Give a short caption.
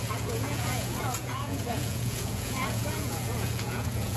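Fried rice sizzling on a steel teppanyaki griddle while a hibachi chef scrapes and chops it with a metal spatula, with a few sharp taps of the spatula on the steel. Voices chatter and a low hum runs steadily beneath.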